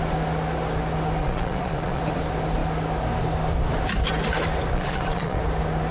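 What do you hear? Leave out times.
A steady mechanical hum over a low rumble of wind on the microphone, with a few sharp clicks.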